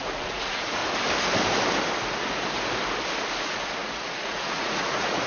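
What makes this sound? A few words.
sea waves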